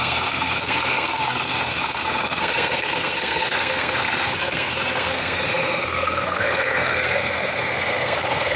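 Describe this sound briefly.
Borewell drilling rig running steadily, its engine and drilling mechanism over a constant hiss as muddy water and rock cuttings are blown up out of the borehole.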